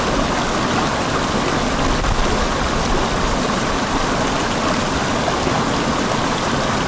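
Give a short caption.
Steady rush of a flowing stream, an even water sound with no breaks.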